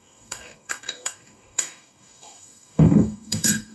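A metal fork clinking against a glass baking dish and the fish in it: several light clinks, then two louder knocks with a dull thump about three seconds in.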